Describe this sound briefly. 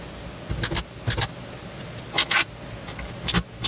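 Steel parts of a homemade jeweler's saw frame being handled and set down on a wooden board: a string of short, sharp clicks and knocks.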